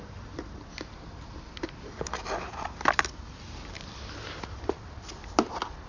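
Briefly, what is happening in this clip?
A plastic food container with dry cat food being handled and set down on pavement.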